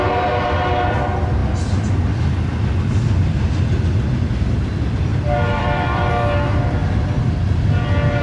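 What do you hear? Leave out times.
Double-stack container train rolling past with a steady rumble and clatter of wheels on rail.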